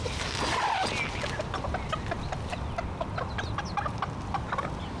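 Chickens clucking, with short repeated clucks from several birds. A louder rustle of tent fabric comes about a second in.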